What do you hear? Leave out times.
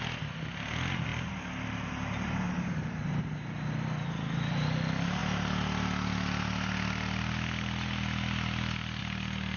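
Honda 500 FA ATV engine running under load as it tows a spring-tine cultivator across loose soil, its pitch drifting up and down as the machine turns and moves nearer and farther.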